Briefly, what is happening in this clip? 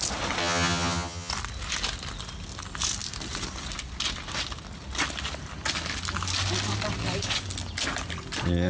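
Shallow river water splashing and sloshing as a hand rummages through the gravel riverbed and rubber boots wade.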